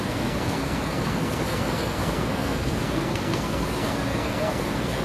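Diesel coach engine running at low speed as the bus rolls slowly in toward the listener.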